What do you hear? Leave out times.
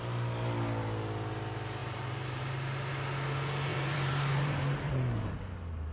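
Car engine running as the car drives along an asphalt road, with tyre and wind noise building as it approaches. Its engine is fed by gas from an on-board garbage gasifier.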